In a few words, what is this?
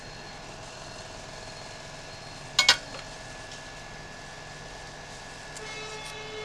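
handling noise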